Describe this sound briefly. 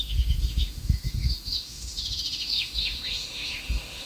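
Birds singing outdoors.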